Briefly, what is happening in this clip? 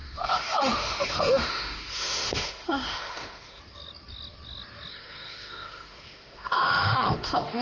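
A woman's voice, quiet, in a few short utterances with pauses between them.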